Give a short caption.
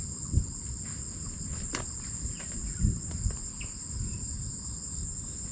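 Insects trilling in a steady high-pitched drone, over a low rumble, with a few short bird chirps.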